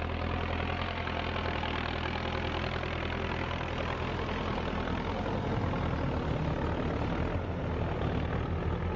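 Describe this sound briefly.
Belarus 1025 tractor's turbocharged diesel running steadily under load as it pulls a tillage implement through dry soil.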